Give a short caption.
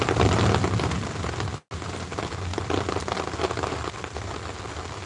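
Steady rain falling. It grows louder.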